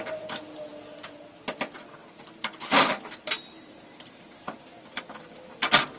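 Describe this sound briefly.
Scattered knocks, clicks and metallic rattles of tools and screws as the floor access panel over the transmission is worked loose in a 1949 Chevrolet 3100 pickup's cab.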